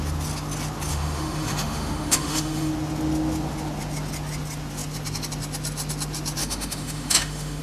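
A metal spoon scraping and scooping moulding sand in a wooden flask, hollowing out a pouring basin in the cope: soft gritty scratching with a run of fine ticks and two sharp clicks, over a steady low hum.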